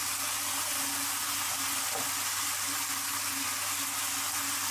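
Chicken, corn and capsicum sizzling steadily in a hot frying pan as boiled noodles are tipped in.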